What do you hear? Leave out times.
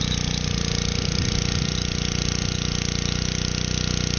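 Small BSA petrol engine running by itself just after a cold start, having sat unused for a couple of months.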